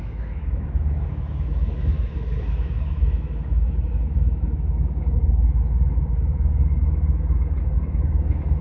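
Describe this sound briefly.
Steady low engine and road rumble heard from inside the cab of a GAZelle van on the move.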